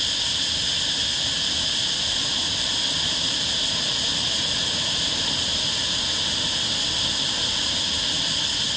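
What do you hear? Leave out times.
Steady dusk ambience at a beach: a constant high-pitched insect drone with a low wash of surf underneath, with no breaks or changes.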